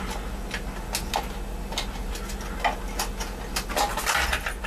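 Clear plastic lure package being handled and pried open: scattered small clicks and crackles of the plastic, with one louder snap near the end.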